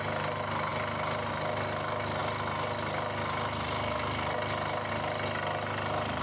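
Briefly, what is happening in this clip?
Scroll saw running and cutting a wooden puzzle piece, with a steady machine noise. The workpiece is hitting onto the saw's table as the blade runs.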